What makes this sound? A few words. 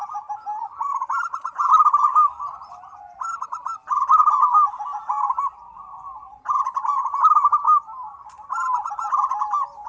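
zebra dove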